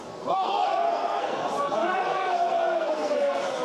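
A man's voice, as in broadcast match commentary, with one long drawn-out call that falls slowly in pitch over about three seconds.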